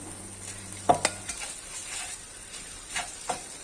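A slotted spatula scrapes and knocks against a non-stick wok as rice is stirred into the frying ingredients, over a faint steady sizzle. The sharpest knock comes about a second in, and a couple more follow near the end.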